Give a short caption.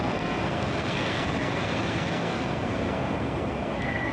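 Nishitetsu 5000-series electric train pulling out and accelerating away.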